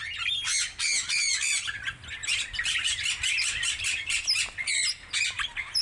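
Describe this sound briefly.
Red-rumped parrots chattering in a cage.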